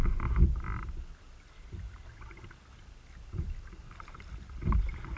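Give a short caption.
Kayak paddle strokes: a double-bladed paddle dipping and pulling through river water in an uneven run of splashes and drips, with water lapping along the hull.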